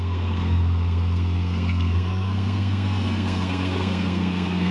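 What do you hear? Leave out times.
Heavy truck engine running steadily with a low drone.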